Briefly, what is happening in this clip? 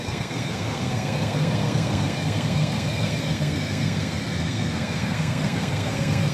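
A train hauled by a Class 47 diesel locomotive runs in at slowing speed.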